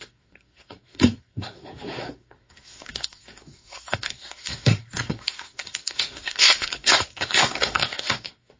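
Foil wrapper of a Match Attax trading-card pack being handled and torn open: a sharp crinkling and tearing that grows from about three seconds in and is loudest in the last few seconds.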